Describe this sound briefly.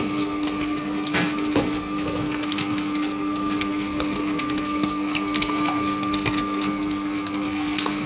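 Home-built dough mixer running steadily: a constant motor hum with a higher steady whine, and scattered irregular clicks and knocks.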